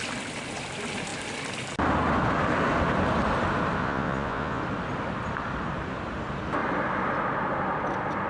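Water running from a fountain spout and splashing, cut off suddenly about one and a half seconds in by louder, steady road traffic: cars passing on a city street. The traffic sound changes abruptly again about six seconds in and carries on steadily.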